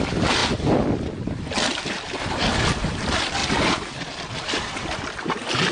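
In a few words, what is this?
water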